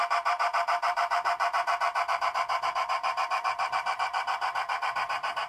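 A G scale model steam locomotive's sound unit chuffing rapidly and evenly, about eight hissy beats a second.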